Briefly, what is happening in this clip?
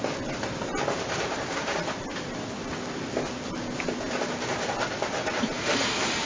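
Shaving brush working soap lather on a bearded face: a steady wet swishing flecked with fine crackles.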